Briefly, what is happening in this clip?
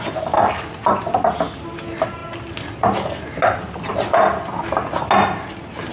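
Potato chapati dough being kneaded by hand in a glass bowl.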